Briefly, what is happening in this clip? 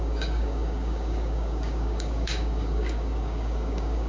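Hot, freshly oil-dipped forged steel hook handled in tongs on an anvil and wiped with a rag while it smokes: scattered light metal clinks and a few short hisses, over a steady low hum.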